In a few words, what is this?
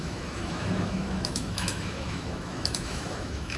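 clicks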